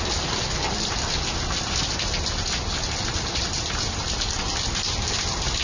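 Steady rain falling, with many separate raindrop hits.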